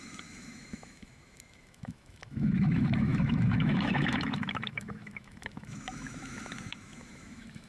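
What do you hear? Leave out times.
Scuba breathing through a regulator underwater.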